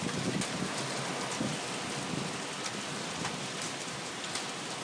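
Heavy rain pouring down, a steady hiss with scattered sharp ticks.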